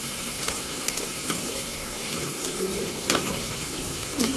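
Hot oil sizzling steadily around tape singkong (fermented cassava) fritters deep-frying in a pan, with scattered sharp pops and clicks as the fritters are turned with metal tongs, the loudest nearly three and a half seconds in.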